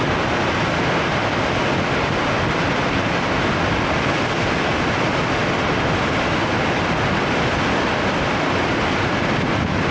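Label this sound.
dam spillway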